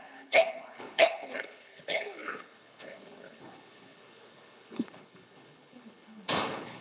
Unearthly Sounds from a Workplace, Houston, Texas - Distressed!
My wife recorded this on an Iphone 4s while working at her vet clinic. The sounds are that of an English Bulldog immediately after waking from a surgery performed to at least partially relieve a condition common to these dogs that constricts their airways. He was scared, on morphine and just had a breathing tube removed from his throat. The surgery was a success, although he will likely sound freakishly awful at all times for his entire life, as most bulldogs do.